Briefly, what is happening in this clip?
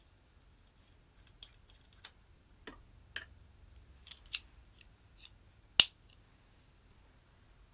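Sparse clicks and taps of small plastic makeup pots, a plastic stir stick and a lip balm tube being handled over glass dishes.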